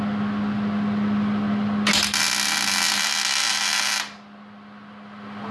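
MIG welder laying a tack weld on a steel chassis rail: the arc crackles and sizzles for about two seconds, starting a little after one and a half seconds in, then stops suddenly. A steady low hum runs beneath it before the weld.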